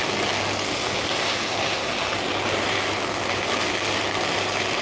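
Sliced onions and bell peppers sizzling faintly in a pot as they sweat: a steady low hiss.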